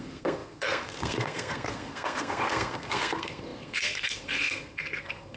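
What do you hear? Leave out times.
Hands handling gimbal parts in a foam-lined box: a coiled cable is set down and a metal quick-release plate is lifted out, with rustling, scraping and clicks.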